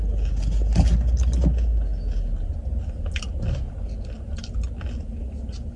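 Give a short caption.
Crisp panipuri shells crunching and being chewed close to the microphone, in a string of sharp crunches, over a low rumble.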